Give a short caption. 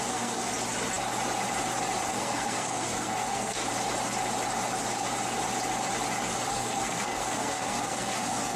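Aquarium filter running: a steady rush of circulating water with a constant hum.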